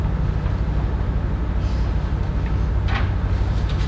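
Steady low hum of room noise, with a faint short rustle or click about three seconds in.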